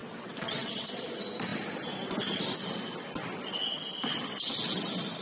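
Basketball game play on a court: sneakers squeaking in short high chirps and a basketball bouncing in irregular knocks.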